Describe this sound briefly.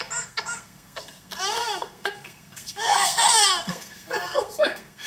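Baby laughing in repeated high-pitched bouts with short pauses between them.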